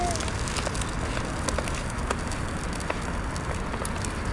Caputsteenpark, Mechelen, België - Caputsteenpark
[Zoom H4n Pro] Small park next to the Mechelen jail. Fragments of a conversation between a woman in the park and her husband behind the jail walls.